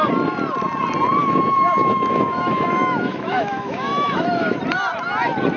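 Many voices shouting and calling at once across a soccer field, none of them clear words. A steady high tone runs beneath them for the first half and stops.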